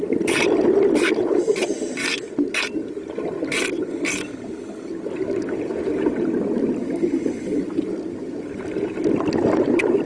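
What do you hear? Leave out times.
Underwater, a hand scraper chips and scrapes marine growth off a propeller blade.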